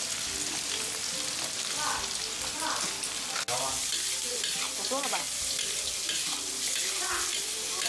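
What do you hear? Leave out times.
Chicken pieces sizzling as they are stir-fried in a hot wok with chilies and ginger: a steady hiss of frying, with a metal spatula scraping and clicking against the wok again and again.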